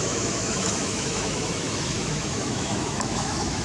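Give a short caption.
Steady low rumbling outdoor background noise with a few faint clicks.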